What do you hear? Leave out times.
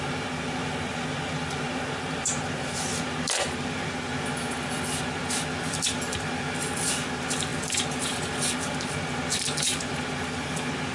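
Watermelon being broken up by hand and cut into cubes with a kitchen knife on a plastic cutting board: scattered knocks and clicks of the knife on the board and squishes of wet flesh.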